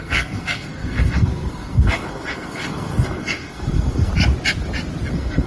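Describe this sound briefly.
A small dog rolling and wriggling on its back in the grass, making short, irregular rustles and dog noises that come and go.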